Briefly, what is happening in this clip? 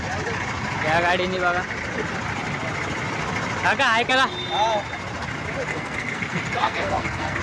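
A motor vehicle engine idling steadily, with men's voices calling out several times over it.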